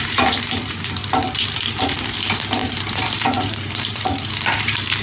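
Crushed garlic cloves and dried red chillies sizzling and crackling in hot oil in a frying pan, stirred with a wooden spatula that scrapes the pan now and then, while the spices are fried for a tempering.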